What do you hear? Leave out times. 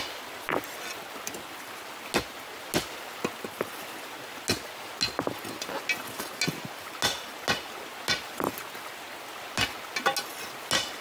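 Hammer blows on iron being hand-forged into a log dog with stone tools.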